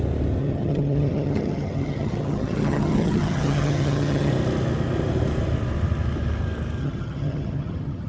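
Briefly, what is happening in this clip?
A boat's engine drones steadily.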